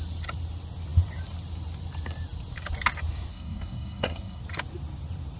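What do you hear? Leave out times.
Crickets trilling steadily, with a few light knocks.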